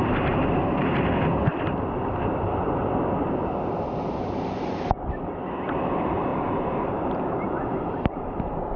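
Muffled, rumbling water noise of a camera held underwater in a river. A brighter hiss joins about three and a half seconds in and cuts off suddenly a second and a half later.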